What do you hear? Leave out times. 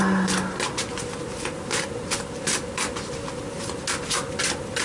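A deck of tarot cards being shuffled by hand: a run of soft, irregular flicks and snaps of the cards.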